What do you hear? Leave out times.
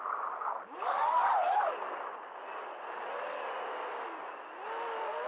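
FPV racing quadcopter's brushless motors and propellers heard through the onboard camera's microphone.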